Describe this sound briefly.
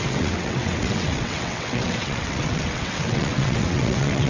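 Steady heavy rain falling, with low rolling rumbles of thunder in a thunderstorm.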